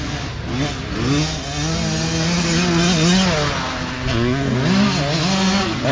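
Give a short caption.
Dirt bike engines racing, their pitch climbing and dropping again and again as the riders accelerate and shift gears.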